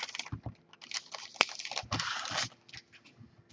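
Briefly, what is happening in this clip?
Trading cards being sorted by hand: quick flicking and shuffling of cards.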